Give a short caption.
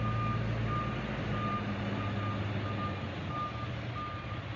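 Dump truck's diesel engine running steadily while gravel pours off the raised bed with a rushing hiss.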